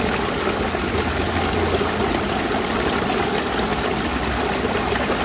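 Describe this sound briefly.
Waterfall running, a steady, even splashing rush of water with no breaks.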